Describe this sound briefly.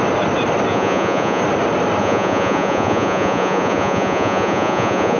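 Steady rushing of airflow and engine noise heard inside a KC-135 tanker in flight, with a faint constant high whine.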